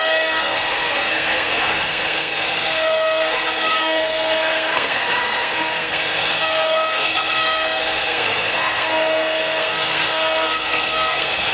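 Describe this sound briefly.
CNC router's high-speed spindle carving a relief pattern into a wooden panel.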